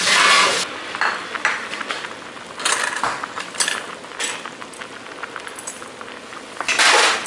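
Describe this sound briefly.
Metal chopsticks and spoon clinking and scraping against a bowl in irregular short strokes as rice, greens and sliced raw fish are stirred together.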